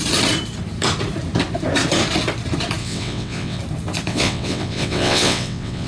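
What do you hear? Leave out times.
Packaging of a Pokémon card collection box being torn and opened by hand: irregular crinkling, tearing and scraping of wrap and cardboard, with a few sharper crackles.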